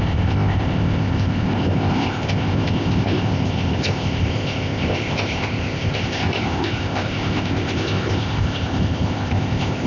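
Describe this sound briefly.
A Pakistan Railways passenger train's coaches rolling past along a platform, with a steady rumble and the clack of wheels over rail joints.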